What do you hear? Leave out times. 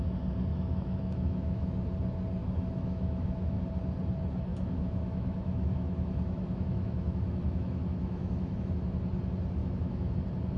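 Cabin noise inside an Embraer ERJ-145 taxiing: the steady hum of its Rolls-Royce AE 3007 turbofans at low power.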